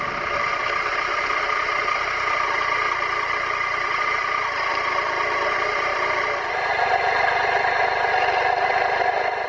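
Triumph Explorer's three-cylinder engine running steadily as the motorcycle rolls slowly, heard close up from a mount low on the bike; the engine note shifts about six and a half seconds in.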